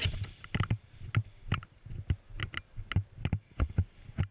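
Quick footsteps on a concrete floor, about two to three a second, with a burst of rustling right at the start.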